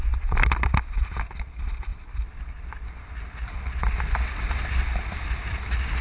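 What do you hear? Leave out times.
Motor vehicle driving slowly along a rough dirt road, heard from inside the cabin: a steady low rumble with road hiss and scattered rattles.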